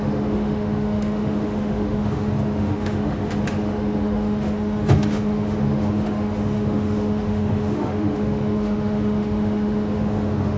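A steady machine hum, with one thump about five seconds in and a few light clicks shortly before it.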